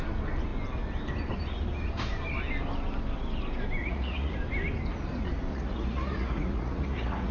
river Drava, Na Otok, Maribor - riverside ambience
late afternoon spring ambience at river Drava, Maribor, rumble of distant thunder.
(Sony PCM D50, Primo EM172)